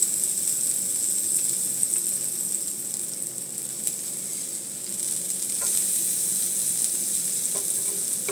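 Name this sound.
frying pancakes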